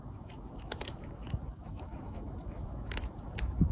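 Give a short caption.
Calico cat crunching dry kibble, a series of irregular sharp crunches as it picks up pieces and chews.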